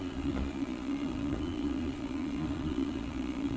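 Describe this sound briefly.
TEVO Little Monster delta 3D printer printing in TPU, its stepper motors giving a steady, wavering whine over a low rumble as the print head moves.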